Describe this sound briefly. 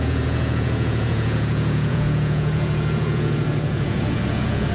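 Heavy MZKT-79221 missile launcher truck's diesel engine running with a steady deep hum.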